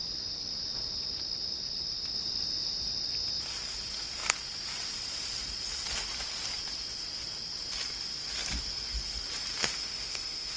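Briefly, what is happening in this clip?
Steady high-pitched chorus of insects trilling at dusk.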